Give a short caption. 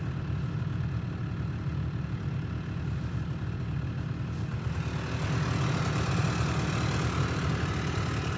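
Snowmobile engine idling steadily with a low, even rumble.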